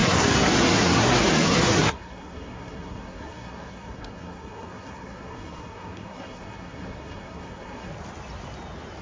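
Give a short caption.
Rushing water heard as several separate takes.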